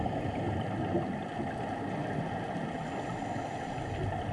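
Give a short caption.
Scuba divers' exhaled regulator bubbles gurgling underwater.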